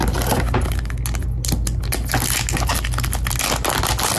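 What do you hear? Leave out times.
Foil trading-card booster pack being torn open by hand, its wrapper crinkling and crackling. A few small handling clicks come first.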